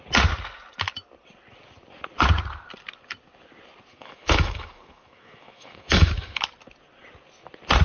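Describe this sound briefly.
Axe chopping into a semi-dry, frozen sugar maple log.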